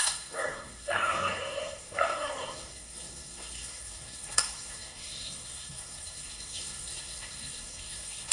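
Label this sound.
kitchen utensils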